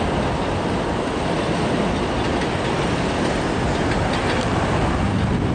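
An R160 subway train running along elevated track as it pulls away: a steady, noisy rumble of wheels on rails.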